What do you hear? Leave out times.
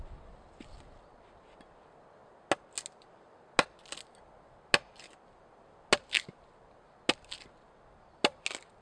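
A homemade forged axe hewing a flat face along a log.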